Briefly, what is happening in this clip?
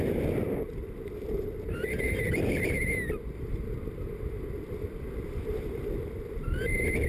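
Wind rumbling over a skier's camera microphone during a descent on a groomed piste, with the skis hissing and scraping on the snow. It swells several times into louder scraping rushes with a brief squeal, as in turns.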